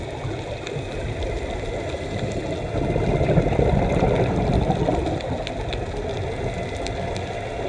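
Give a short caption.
Scuba diver's breathing heard underwater through the regulator.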